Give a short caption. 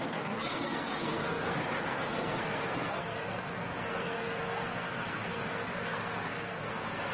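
Caterpillar 340F demolition excavator's Cat C9.3 diesel engine and hydraulics running with a steady whine. Over it comes the knocking and clatter of concrete rubble and the steel bucket.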